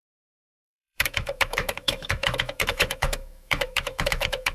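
Typing on a computer keyboard: a quick run of key clicks starting about a second in, with a brief pause partway through before the typing resumes.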